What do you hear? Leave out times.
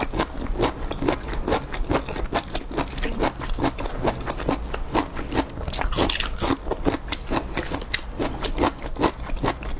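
Close-miked biting and chewing of cooked bamboo shoots: a dense, steady run of crisp crunchy clicks.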